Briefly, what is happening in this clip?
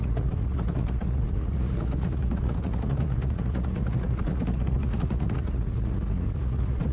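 Faulty microphone audio: a loud, steady crackling noise over a low rumble, with no speech in it.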